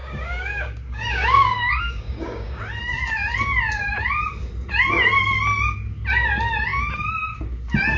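Newborn XL American Bully puppy crying: a string of about seven or eight high-pitched, wavering squeals, each lasting under a second, while it is handled.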